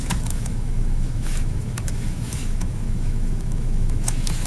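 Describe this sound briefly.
Computer keyboard being typed on slowly: scattered single key clicks over a steady low hum.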